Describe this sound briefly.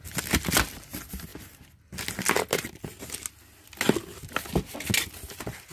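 Box cutter slicing through packing tape and cardboard as boxes are opened, with flaps rustling and tearing in irregular bursts.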